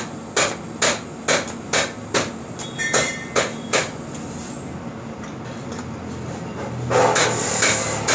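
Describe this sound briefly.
TIG welding on a motorcycle exhaust header pipe.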